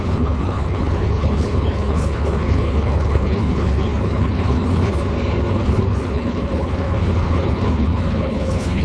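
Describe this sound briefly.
Cabin running noise of a Vienna U6 Type T1 train travelling at speed: a steady, even rumble of the wheels on the track, heaviest in the low end, with a few faint ticks.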